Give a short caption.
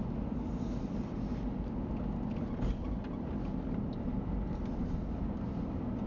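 Steady road and engine noise of a car driving at road speed, heard from inside the cabin, heaviest in the low range and unbroken throughout.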